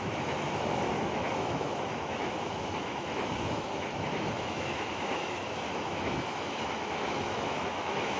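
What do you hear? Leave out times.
KA Taksaka express passenger train passing at speed through a station: a loud, steady rush of wheels and coaches on the rails.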